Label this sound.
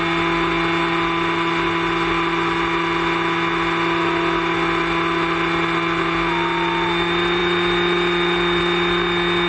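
model aircraft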